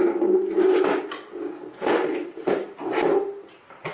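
Hard plastic toy truck handled by a young monkey: its wheels whir as they spin on their axles, with sharp plastic knocks about once a second.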